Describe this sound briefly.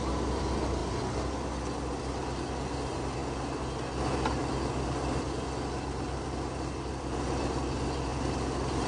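Bobcat mini excavator's diesel engine running steadily as the machine works its bucket.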